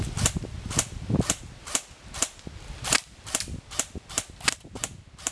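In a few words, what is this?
airsoft gun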